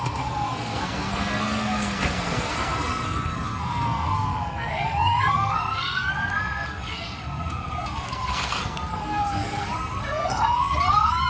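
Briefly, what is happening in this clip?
Several police car sirens wailing at once, their pitches sweeping up and down out of step with each other, over a steady low rumble.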